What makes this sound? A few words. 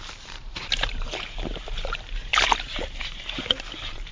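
plastic bag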